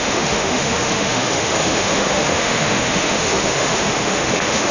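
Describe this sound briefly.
Flowing river water rushing steadily, an even unbroken roar of water.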